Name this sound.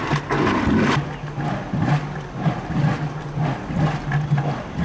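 wooden plunger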